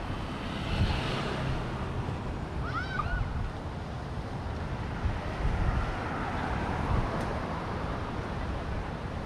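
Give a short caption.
Steady outdoor rushing noise with wind buffeting the microphone, in which passing traffic and surf cannot be told apart.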